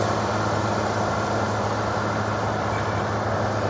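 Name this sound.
bulldozer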